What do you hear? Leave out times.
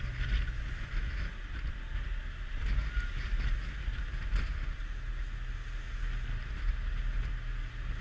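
Steady rumble and rushing of a ship under way at sea, with wind buffeting the microphone.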